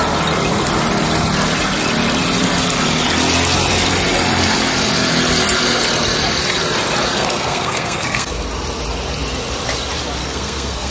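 Pan-fried buns (shuijianbao) frying in a pot of hot oil: a steady, dense sizzle that thins out about eight seconds in. A low hum runs underneath.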